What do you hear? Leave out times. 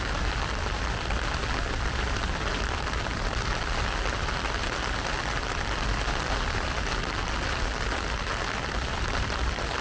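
Steady rain falling, an even hiss of drops that does not let up, with a low rumble underneath.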